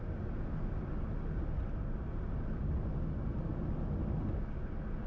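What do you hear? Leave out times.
Steady road and engine noise of a car driving on a highway.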